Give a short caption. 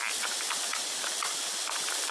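Kitten suckling at a feeding bottle.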